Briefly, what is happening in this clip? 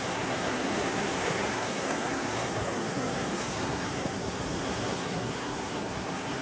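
Caribbean Sea surf breaking against rocks and a concrete seawall, a continuous wash of water.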